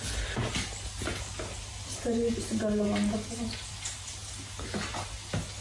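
A soft voice speaking briefly about two seconds in, with a few light clicks from handling in the kitchen over a low steady hum.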